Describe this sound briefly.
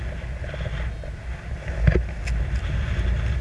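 Airflow buffeting the camera's microphone as a paraglider glides in to land: a steady low rumble of wind noise.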